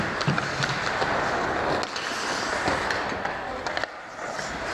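Ice hockey skates scraping and carving on the rink ice close to the net, with sharp clicks of sticks and puck scattered throughout; the clearest cracks come about two seconds and about four seconds in.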